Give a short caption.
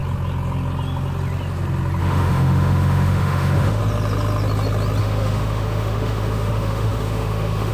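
Engine running steadily with a deep, even hum.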